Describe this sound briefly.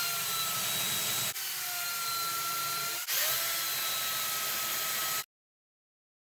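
Makita UC4051A 14.5-amp electric chainsaw cutting through a birch log, rounding over the corners of a bowl blank. Its motor pitch dips and recovers as the chain loads up in the wood.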